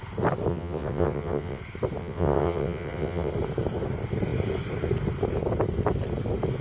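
A Deutz-Fahr 5660-HTS combine harvester's 6.1-litre six-cylinder diesel running steadily, with irregular buffeting of wind on the microphone over it.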